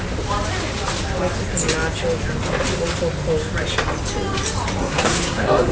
Flushing, Queens, NY, USA - Queens Library Travel Guide Section
Queens Library (main branch) 2nd floor Travel Guide Section